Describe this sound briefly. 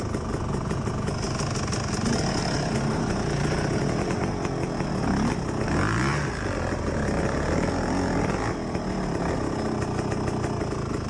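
Enduro dirt bike engine running under the rider, its revs repeatedly rising and falling as the bike rides over forest ground.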